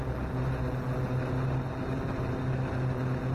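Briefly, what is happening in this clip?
Yuneec Q500 Typhoon quadcopter's electric motors and propellers buzzing steadily, heard close up from on board the drone.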